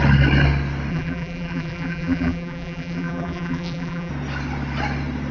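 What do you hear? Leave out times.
Diesel engine of a Komatsu 75UU excavator running steadily while it loads a dump truck.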